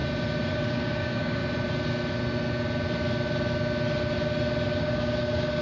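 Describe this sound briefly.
Electric train standing at a station platform, its electrical equipment giving a steady hum of several fixed tones.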